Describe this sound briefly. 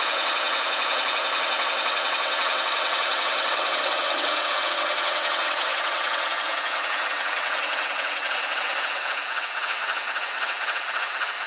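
CNC machining center milling the side of a metal block with a right-angle head, giving a loud, steady cutting noise with high ringing tones.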